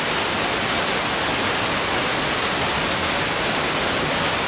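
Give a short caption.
Steady, even hiss of static from the nest camera's microphone, unchanging throughout.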